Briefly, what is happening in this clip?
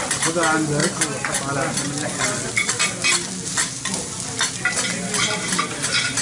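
Metal spatulas scraping and clicking against a hot steel teppanyaki griddle as the chef turns and chops the food, with the food sizzling on the plate.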